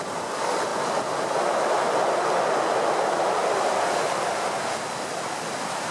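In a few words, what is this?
ocean waves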